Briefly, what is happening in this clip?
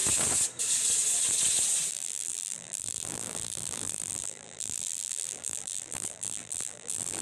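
Compressed-air blowgun hissing as it blows down a motorcycle engine.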